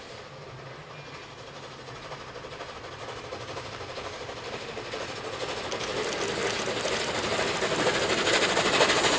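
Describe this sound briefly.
Steam locomotive hauling a short train past, its exhaust beats and wheels clattering over the rails.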